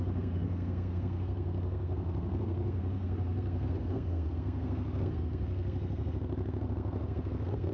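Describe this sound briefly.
Aprilia RS 660's parallel-twin engine through an SC Project CR-T exhaust, heard on board.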